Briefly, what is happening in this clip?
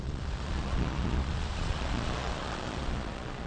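Strong gusty wind buffeting the microphone over a continuous wash of wind-driven waves breaking against a rocky rip-rap shoreline.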